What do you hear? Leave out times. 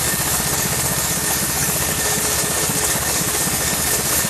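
Steady aircraft engine noise.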